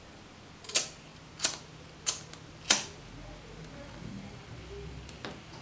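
Small hard objects handled on a tabletop, a lit tealight in its metal cup and a lighter: four sharp clicks about two-thirds of a second apart, then a few fainter ticks.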